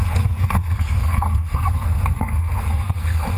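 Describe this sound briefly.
Wind buffeting the microphone as a low, steady rumble, over water rushing and splashing along the hull of a Solo sailing dinghy under way in strong wind.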